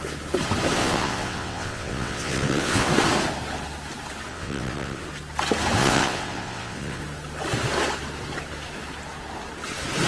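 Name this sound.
ocean waves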